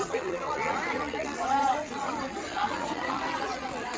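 Chatter of a group of people talking over one another.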